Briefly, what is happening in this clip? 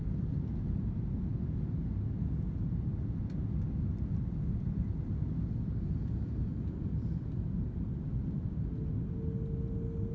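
Steady low roar of an Airbus A330-200's engines and airflow heard from inside the passenger cabin during the descent to landing, with flaps extended.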